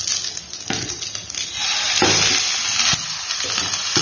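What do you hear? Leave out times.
Moringa leaves sizzling in a nonstick pan over a low flame, with a spatula stirring them.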